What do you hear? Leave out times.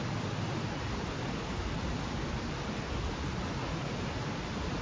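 A steady, even hiss that holds the same level throughout, with no distinct calls or knocks standing out.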